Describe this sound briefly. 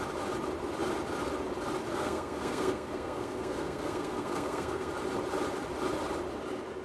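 Broan Ultra series bathroom exhaust fan running.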